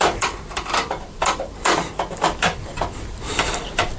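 Cross-head screwdriver undoing a graphics card's retention screw on a PC case's expansion-slot bracket: a run of small, irregular clicks and ticks, the sharpest a little under two seconds in.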